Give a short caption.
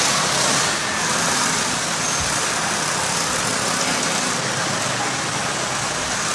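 Steady background ambience: an even hiss with a low rumble underneath and no distinct events.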